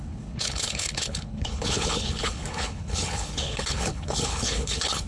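Raw chicken pieces being mixed by hand with chicken masala powder in a bowl: irregular scraping and clicking, starting about half a second in, densest over the first second and a half, with scattered sharper clicks after.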